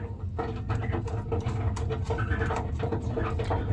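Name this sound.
action figure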